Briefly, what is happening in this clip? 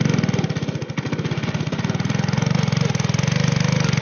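Go-kart's small engine running in rapid, even pulses as the kart is driven through snow.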